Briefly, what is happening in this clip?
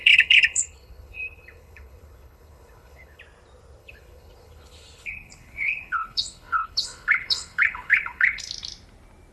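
Nightingale singing in separate phrases with short pauses between them. The phrases mix fast rattling series of repeated notes, sharp clicks and short whistled notes.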